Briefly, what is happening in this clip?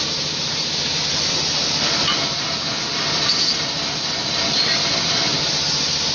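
Shrink-wrapping machine running: a steady hiss and whir.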